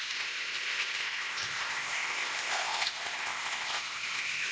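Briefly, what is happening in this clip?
Battery-operated TrackMaster Thomas toy engine running along plastic track: its small geared motor gives a steady high whine over a mechanical rattle.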